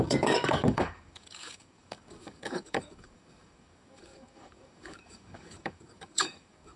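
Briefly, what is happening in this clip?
Steel parts of a rusty hand drill being worked apart by hand and with pliers: scattered clicks, clinks and scrapes of metal on metal and on the wooden table.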